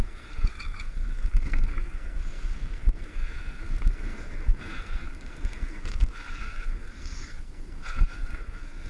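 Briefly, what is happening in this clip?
Wind buffeting the microphone of a GoPro Hero 3 on a moving bicycle, a continuous low rumble, with frequent knocks as the Giant Escape 2 rolls over bumps in the paved trail.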